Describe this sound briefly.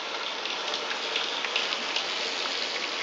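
An N gauge Dapol Terrier 0-6-0 tank locomotive and its wagons running on model track.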